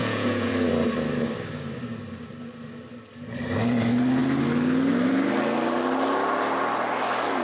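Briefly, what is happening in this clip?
Ford F-150 V8 heard through a Flowmaster Force II single-outlet cat-back exhaust.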